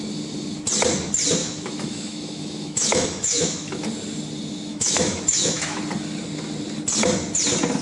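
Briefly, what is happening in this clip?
Wire-cut cookie depositing machine running.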